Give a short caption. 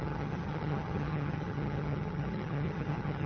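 A car driving, with steady engine and tyre road noise heard from inside the cabin.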